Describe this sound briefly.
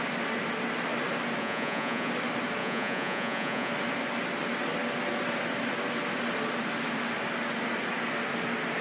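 Steady running noise of a Reed Rico B112 hydraulic two-die thread rolling machine, a constant hum under a broad hiss.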